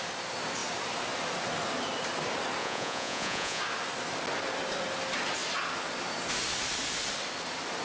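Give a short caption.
Thermoforming line running.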